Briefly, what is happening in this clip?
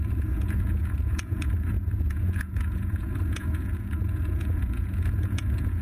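Steady loud rumble of a road bike rolling on asphalt, picked up as road vibration and wind through a seat-post-mounted GoPro Hero 2, with frequent small clicks and rattles.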